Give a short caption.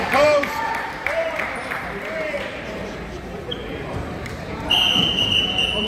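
Chatter in a school gym with scattered thuds and shoe squeaks from wrestling on the mat.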